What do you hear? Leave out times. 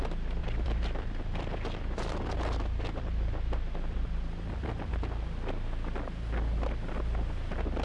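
Strong wind buffeting the microphone in uneven gusts on a moving ship's open deck, with a steady low hum from the ship running underneath and the sea rushing along the hull.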